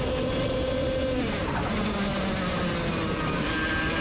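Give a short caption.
Vortex VLR 100cc two-stroke kart engine at racing speed, heard onboard. Its pitch climbs steadily on the straights and drops off sharply several times as the kart slows for corners.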